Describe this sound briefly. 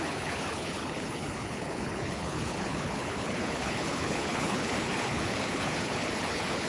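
Sea surf breaking and washing up a sandy beach: a steady rushing noise that slowly swells and eases as the waves come in.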